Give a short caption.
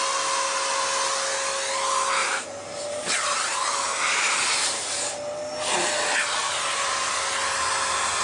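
Vacuum cleaner running with a steady rushing hiss and motor whine, its hose nozzle on a cat's tail.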